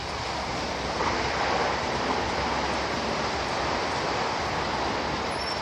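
Bogie hopper wagons of a freight train rolling past: a steady rumble and rattle of wheels on rail that swells about a second in.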